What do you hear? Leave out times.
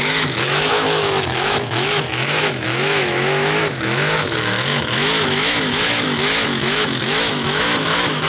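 Supercharged V8 in a Suzuki Mighty Boy doing a burnout.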